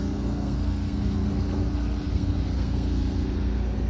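Steady mechanical hum at a constant pitch over a low rumble, with no change through the whole stretch.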